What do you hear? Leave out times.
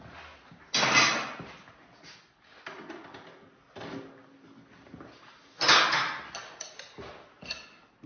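Metal tyre irons levering a knobby dirt bike tyre's bead onto its spoked rim: several loud scraping clanks at irregular intervals, each fading with a short ring.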